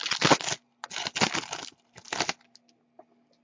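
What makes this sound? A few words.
foil wrapper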